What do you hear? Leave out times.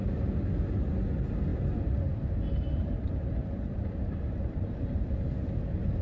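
Steady low rumble of city traffic and road noise, heard from a vehicle moving among jeepneys, cars and motorcycles.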